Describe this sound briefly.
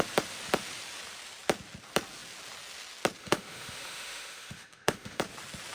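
Consumer firework battery (cake) firing a rapid, irregular series of shots with sharp bangs as the shells burst. After two short lulls the shots come thicker, over a dense crackling hiss from the bursting stars.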